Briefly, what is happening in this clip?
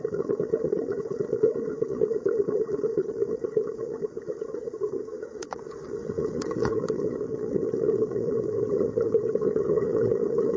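Scuba diver's breathing through a regulator heard underwater.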